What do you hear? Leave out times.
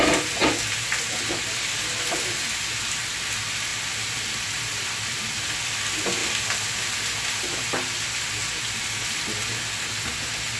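Oil-marinated chicken breasts sizzling steadily on a hot, oiled electric grill.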